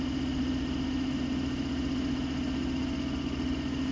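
London Underground 1973 Stock train standing still with a steady low hum and faint high whines.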